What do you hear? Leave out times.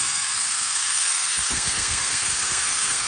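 Compressed air rushing out of the 165-litre tank of an Iwata portable air compressor in a steady hiss, with the engine stopped: the tank still holds plenty of air.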